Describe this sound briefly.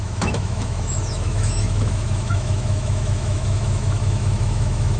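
351 Windsor V8 idling steadily through extractors and a mild steel exhaust.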